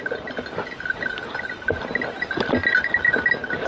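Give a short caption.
Footsteps and rustling through dry scrub with a few sharp knocks.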